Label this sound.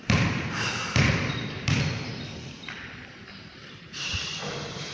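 vehicle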